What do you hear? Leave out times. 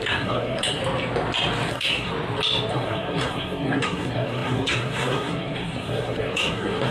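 Eating by hand from stainless steel plates: scattered short clicks and clinks as fingers work rice and curry against the metal and mouths chew.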